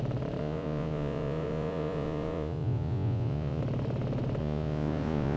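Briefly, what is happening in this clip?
Suzuki Satria F150's ported 150 cc four-stroke single-cylinder engine running loud through an aftermarket roadrace exhaust while riding.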